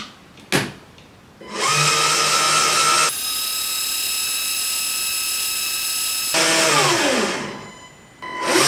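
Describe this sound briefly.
Small LEGO Technic electric motor whirring as it turns a worm gear and long axle to open the sluice gate, after a few light plastic clicks.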